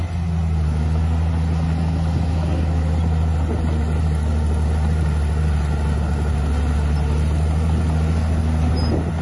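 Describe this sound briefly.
Komatsu D51 bulldozer's diesel engine running loud and steady under load, its revs sagging and picking up again several times as it pushes soil.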